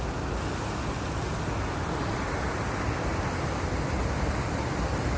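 Water pouring over a low concrete weir: a steady, unbroken rush with a deep rumble underneath.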